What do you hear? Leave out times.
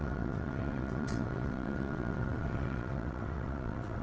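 Elevator car riding up from the basement.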